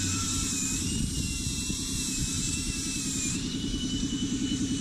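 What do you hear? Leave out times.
Angle grinder working the edge of a rusty steel armour plate, its motor whine pulled lower and wavering under load with a hiss from the disc on the steel.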